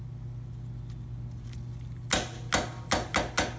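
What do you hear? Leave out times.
A small hammer tapping a footpeg pivot pin home through the footpeg bracket of a Buell XB motorcycle.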